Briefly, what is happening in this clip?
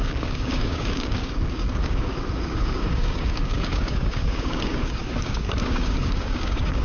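Mountain bike riding fast down a dirt singletrack: wind buffeting the onboard camera's microphone over the tyres rolling on dirt.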